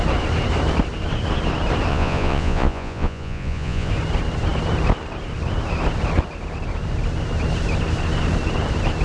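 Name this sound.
motorboat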